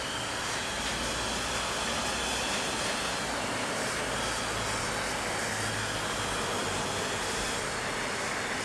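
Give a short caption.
Battery-powered Tomy TrackMaster toy locomotive running on plastic track.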